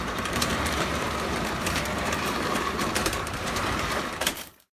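Lionel O gauge toy train with scale freight cars and a Hudson steam locomotive running on the track: a steady rumble with a steady whine and rapid, irregular clicks. It cuts off abruptly near the end.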